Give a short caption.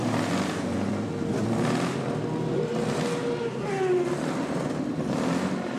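Engines of classic racing sidecar outfits running and being revved.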